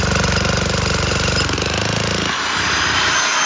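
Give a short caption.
Corded electric demolition hammer with a pointed chisel bit hammering steadily into a concrete slab, breaking it up.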